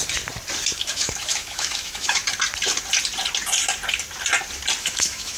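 Pigs feeding on watermelon and other food scraps off a concrete floor: irregular wet smacking and chomping, with a few sharper clicks.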